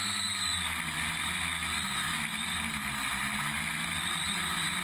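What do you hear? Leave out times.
Quadcopter's electric motors and propellers whirring loudly, heard from the onboard camera, with a pitch that keeps rising and falling.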